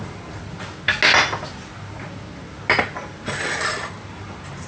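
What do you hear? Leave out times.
Kitchenware clinking as it is handled: a metal ladle and ceramic plates and bowls knocking together.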